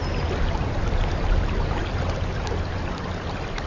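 Water trickling and running steadily from a small fountain into a stone basin, with scattered light drips.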